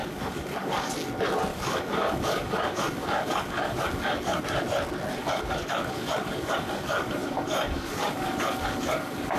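Dressmaking scissors cutting through folded printed fabric along a chalked line: a steady run of crisp snips, about two a second, as the blades close and open again.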